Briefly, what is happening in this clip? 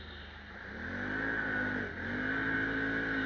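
Off-road vehicle's engine under throttle.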